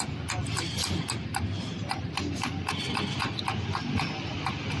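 A steady run of short, sharp taps, about four a second, that stops near the end, as parts of a Toyota 2L diesel injection pump are worked by hand on the bench. A low hum runs underneath.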